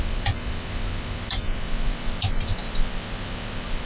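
Computer keyboard keys being pressed: single clicks about half a second and one and a half seconds in, a quick run of four or five a little after two seconds, then one more at the end.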